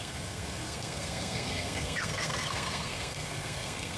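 Wild turkey gobbler gobbling once, a fast rattling run of notes that peaks about two seconds in.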